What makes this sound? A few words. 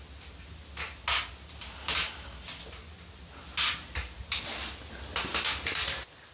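handling noise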